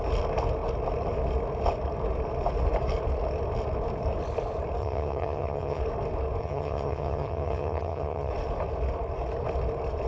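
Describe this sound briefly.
Steady rolling noise of a bicycle on asphalt, with wind rumbling on a handlebar-mounted camera: a constant mid-pitched hum over an uneven low rumble.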